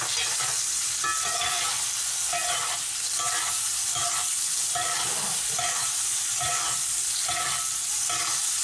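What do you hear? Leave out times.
A dry-aged ribeye sizzling in hot fat in a Lodge cast-iron skillet while a metal spoon bastes it, with sharp clicks and scrapes of the spoon against the pan.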